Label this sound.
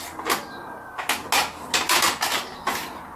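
cassette case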